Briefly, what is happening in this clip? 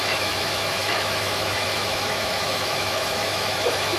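Steady, loud drone of shipyard machinery: an even hiss over a low constant hum.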